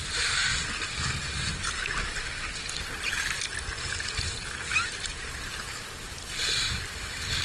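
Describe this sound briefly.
Rushing whitewater splashing around a kayak running river rapids.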